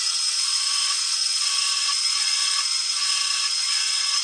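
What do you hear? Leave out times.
CNC milling machine spindle running with a steady high whine as a 3 mm carbide end mill cuts a slot in metal.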